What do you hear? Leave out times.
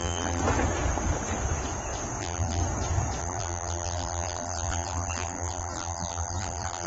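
Outdoor ambience.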